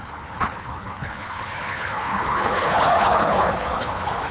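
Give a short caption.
Insects chirping faintly in an even, repeating high trill.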